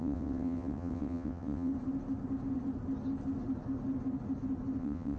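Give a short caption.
Diesel engine of a tracked UR-77 Meteorit mine-clearing vehicle idling steadily, a constant hum over a low rumble.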